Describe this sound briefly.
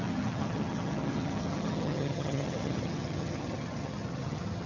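Heavy articulated trucks drive slowly past one after another on wet tarmac.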